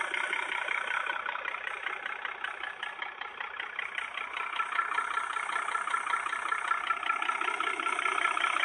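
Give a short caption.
GMC ToroFlow 478 cubic inch V6 four-stroke diesel engine running with a fast, dense knock, its level swelling and easing several times.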